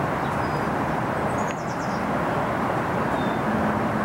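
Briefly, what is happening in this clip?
Steady noise of road traffic.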